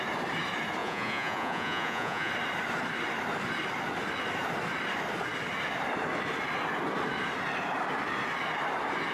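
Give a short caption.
Freight wagons of a long train rolling past: steady rumble and clatter of steel wheels on the rails, with a high-pitched squeal from the wheels over the top.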